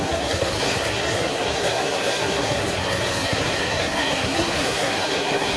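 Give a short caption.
Freight train of loaded coal hopper cars rolling past close by: a steady, loud rumble of steel wheels on the rails that does not let up.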